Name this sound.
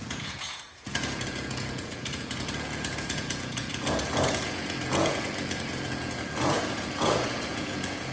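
pocket bike engine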